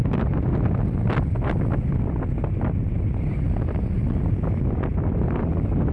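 Storm wind buffeting the microphone, a loud, steady low rumble, with short sharp sounds scattered through it.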